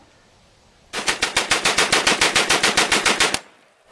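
M3 'grease gun' submachine gun firing one full-auto burst of .45 ACP, starting about a second in and lasting about two and a half seconds. The shots come evenly at roughly nine a second, the gun's characteristically slow rate of fire.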